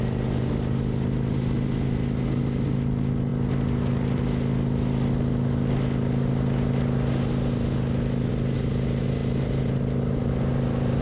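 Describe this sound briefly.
Cruiser motorcycle engine running steadily at cruising speed, heard from the rider's seat with wind noise over the microphone.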